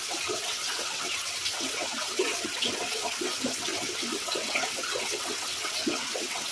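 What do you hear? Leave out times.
Steady rain falling: a constant hiss with many scattered heavier drips and splashes, and no thunder.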